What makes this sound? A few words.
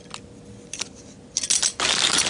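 plastic packaging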